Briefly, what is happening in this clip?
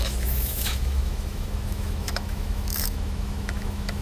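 Handling noises from a spinning rod and reel.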